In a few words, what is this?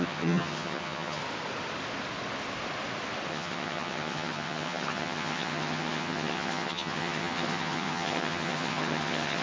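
creek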